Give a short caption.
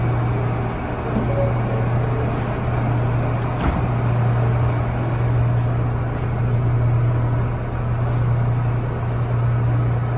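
R179 subway train standing at a station platform, its equipment giving off a steady low hum over broad station noise.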